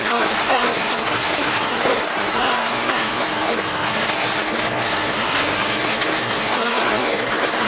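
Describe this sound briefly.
Steady wind rushing over the microphone of a motorcycle in motion, mixed with the bike's road and engine noise.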